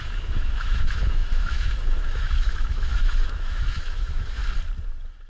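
Wind buffeting the microphone in gusts over the wash of shallow water, cutting off suddenly about five seconds in.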